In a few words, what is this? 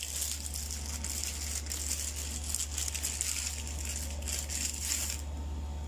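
packaging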